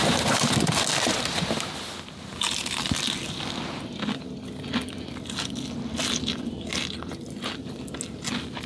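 Biting into a sauce-coated fried chicken thigh: a loud crunch in the first second and a half, then softer, irregular crackling chewing. The coating is one the eater finds oily rather than really crisp.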